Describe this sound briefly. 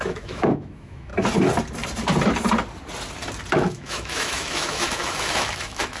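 Plastic packaging rustling and crinkling while parts are handled.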